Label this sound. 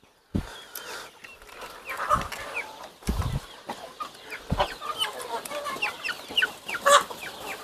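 chicken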